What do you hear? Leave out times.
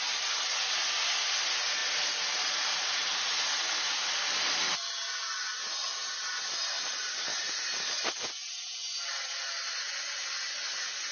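Milwaukee angle grinder with a diamond blade cutting into a porcelain tile, with brief pauses between passes, over a steady hiss.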